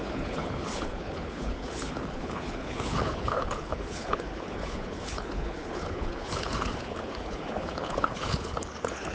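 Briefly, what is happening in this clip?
Steady rushing noise of river water and wind on the microphone around a wading fly fisherman, with faint rustles as the fly line is cast.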